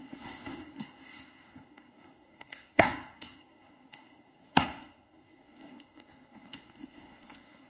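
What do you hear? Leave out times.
A monogram canvas and leather dog carrier being handled, with soft rustling.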